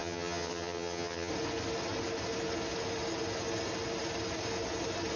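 A 100 W MOPA fiber laser running a cleanup pass over an engraved brass stamp: a steady hiss from the beam ablating soot off the metal, over a steady machine hum.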